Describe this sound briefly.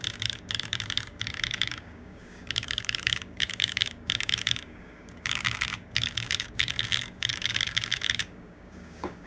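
Typing on a Monstargear Sangeo65 mechanical keyboard with stock pre-lubed Owlab Neon switches on an aluminium plate, modded TX stabilisers, GMK Hennessey keycaps and no foam.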